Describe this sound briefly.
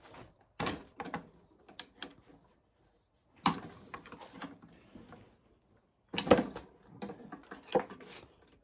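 Metal spanner clicking and clanking against bolts and the metal control-lever panel of a mini excavator as the bolts are worked loose, in irregular clicks with several louder knocks.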